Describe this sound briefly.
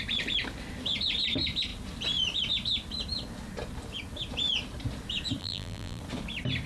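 Young chickens in a brooder peeping.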